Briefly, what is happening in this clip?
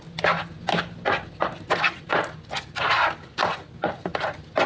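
A spatula stirring thick, wet ground-fish dough in a plastic bowl.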